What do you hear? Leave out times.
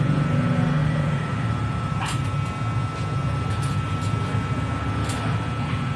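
A steady low mechanical rumble, like a running engine.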